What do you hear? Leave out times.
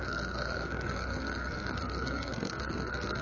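Yamaha Lagenda 115Z moped's small single-cylinder four-stroke engine running steadily at cruising speed, mixed with a constant rush of wind and road noise over the microphone.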